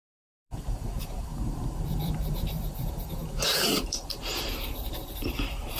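Dead silence for a moment, then a pen tip scratching and ticking faintly on watercolour paper while drawing, with one short, loud rustling burst about three and a half seconds in.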